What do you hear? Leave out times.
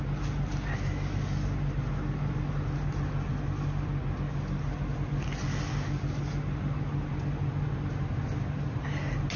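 A steady low background hum, with faint rustles and light taps as grosgrain ribbon bows are handled and pressed together.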